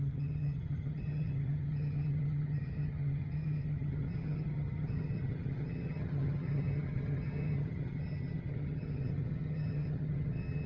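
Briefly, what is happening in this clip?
A vehicle's reversing alarm beeping at an even, quick pace over a running engine.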